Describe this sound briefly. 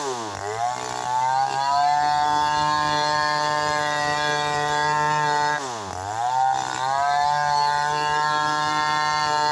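Stihl 070 two-stroke chainsaw ripping a waru log lengthwise at high revs.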